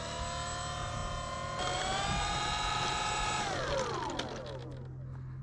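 Avios KingTwin RC model's twin electric motors and propellers whining steadily while it taxis. The pitch rises a little about two seconds in, then winds down and stops about four seconds in as the throttle is cut. A low steady hum carries on underneath.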